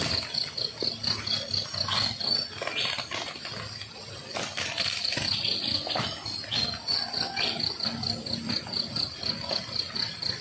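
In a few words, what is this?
insect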